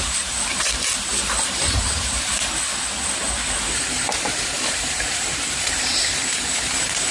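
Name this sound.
plant stalk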